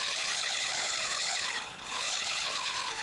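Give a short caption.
Traxxas Mini Summit RC truck's electric motor and drivetrain whining as it climbs a dirt slope, the pitch wavering up and down with the throttle.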